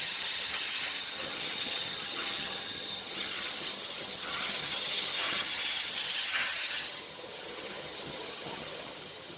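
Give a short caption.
Two steam locomotives coupled together, 5917 leading, approaching and passing close by: a steady hiss of steam with train running noise that grows louder as they near.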